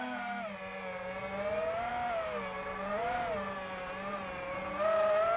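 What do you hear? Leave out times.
FPV quadcopter's motors whining, heard from the onboard camera, the pitch rising and falling with the throttle as it manoeuvres.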